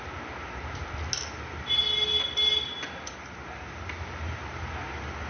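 Steady low background rumble of road traffic, with a horn-like held tone sounding for about a second about one and a half seconds in, and a few light clicks.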